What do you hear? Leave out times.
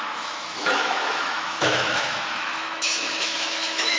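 Hydraulic CNC press brake (WC67K, 63-ton, 2.5 m bed) at work bending sheet-steel cable tray.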